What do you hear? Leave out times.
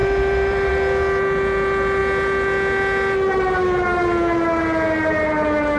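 Air-defense siren sounding in a repeating cycle.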